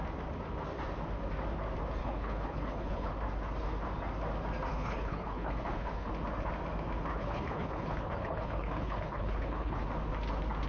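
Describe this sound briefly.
Driverless metro train running on its rails.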